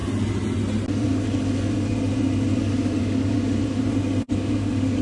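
Steady low mechanical hum with a faint hiss over it, dropping out for an instant about four seconds in.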